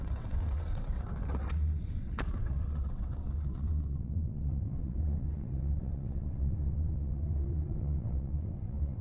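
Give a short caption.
Skateboard wheels rolling on concrete paving.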